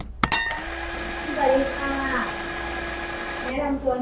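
A sharp click about half a second in, then a steady hiss with a faint low hum and brief faint speech in the background; the hiss cuts off shortly before the end.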